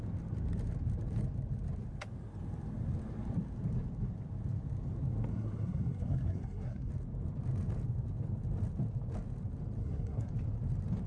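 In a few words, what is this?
car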